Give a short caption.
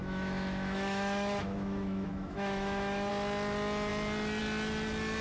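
2013 Subaru BRZ's 2.0-litre flat-four engine heard from inside the cabin while driven hard on track, its pitch climbing and falling with the corners.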